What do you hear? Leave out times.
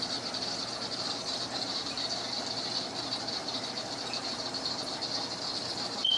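Steady hiss and bubbling of aquarium water circulation running without a break.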